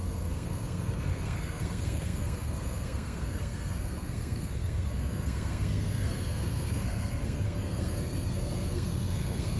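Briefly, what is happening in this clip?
Road traffic on a city street.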